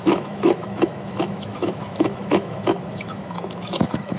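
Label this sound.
chewing ice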